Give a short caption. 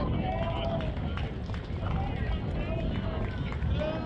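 Several voices of players and onlookers calling out and chattering across a baseball field, too far off to make out words, over a low rumble.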